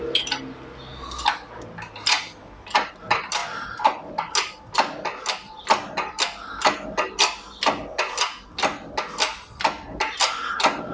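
Hand-pumped hydraulic shop press being worked, its handle and pump making regular metallic clicks, about three a second, as a tapered roller bearing is pressed down onto a milling-machine spindle.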